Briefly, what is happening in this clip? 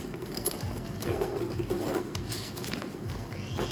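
Michael Kors Kimberly satchel being handled and opened: rustling and crinkling of the plastic wrap on its handles.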